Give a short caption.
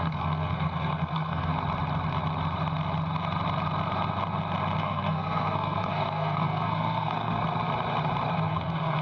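Motorcycle engine running steadily at cruising speed, heard from a camera mounted on the bike, over a steady rush of wind noise.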